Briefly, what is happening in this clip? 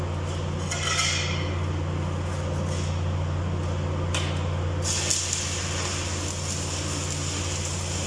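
Electric arc welding.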